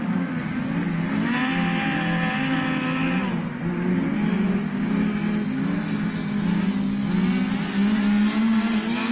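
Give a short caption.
Several compact speedcar engines racing at once, their pitches overlapping and rising and falling continuously as the cars rev up and back off around the speedway.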